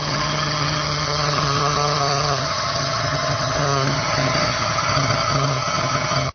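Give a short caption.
Small nitro engine of a Hobao Hyper 8 1/8-scale buggy, a MAC28, idling steadily.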